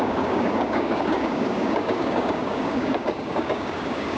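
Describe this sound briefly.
Thai diesel-hauled passenger train approaching and passing close by: a low rumble builds.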